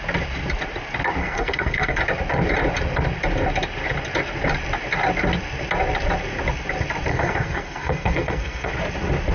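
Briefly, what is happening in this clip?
Underwater sound inside a crab trap: irregular clicks, crackles and scrapes as Dungeness crabs clamber over the wire mesh, the bait bag and each other.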